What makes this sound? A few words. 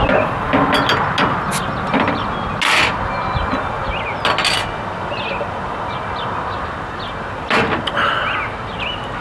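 tabletop knocks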